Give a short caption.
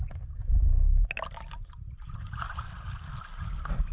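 Sea water sloshing, gurgling and splashing around an action camera dipped in and out of the surface.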